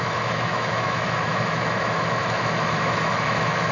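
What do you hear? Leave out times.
Older Massey Ferguson 860 combine running while harvesting soybeans, a steady engine and machinery drone with a faint steady whine.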